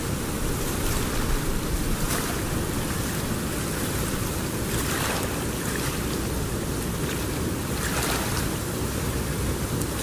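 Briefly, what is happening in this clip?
Steady rushing of river water.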